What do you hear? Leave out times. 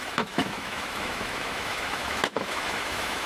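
Rain falling steadily on the tent fabric, an even rushing patter.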